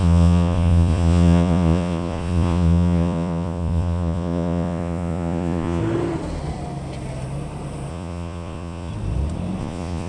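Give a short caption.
Nissan 4x4 double-cab pickup's engine revving up and down as it drives through a muddy water-filled rut.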